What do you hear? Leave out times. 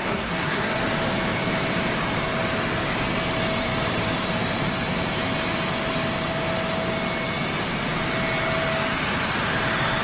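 Steady roar of turbine machinery running on an airport apron, with a whine held at one pitch that fades in and out.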